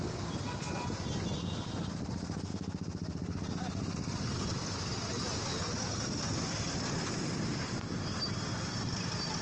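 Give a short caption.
Busy road traffic and a crowd's voices, with short vehicle horn toots now and then.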